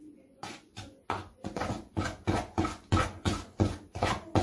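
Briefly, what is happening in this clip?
A metal knife stirring thick tile grout in a plastic bowl.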